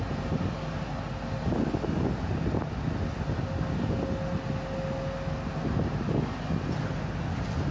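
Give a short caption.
Volvo tracked excavator running steadily, with a humming tone that comes and goes as it works. Its demolition grab crunches and knocks through burnt brick and timber.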